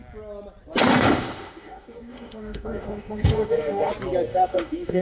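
A loud gunshot about half a second in, its report trailing off over half a second, then a fainter single shot about three seconds in.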